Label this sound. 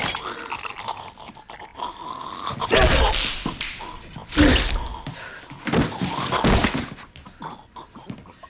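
blows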